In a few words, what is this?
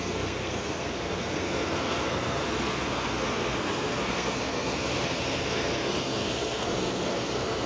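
aircraft engine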